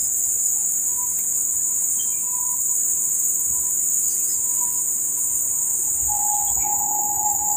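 Steady high-pitched chorus of insects, crickets or cicadas, buzzing without pause.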